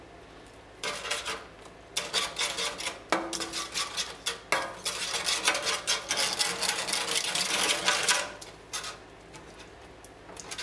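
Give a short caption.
Bursts of crackling, popping and clicking from a simmering dye bath in a stainless steel pan as citric acid is spooned in and the wet yarn is pressed down with a gloved hand.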